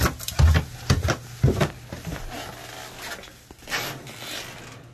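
Four footsteps on a hard floor about half a second apart, then soft rustling and rubbing.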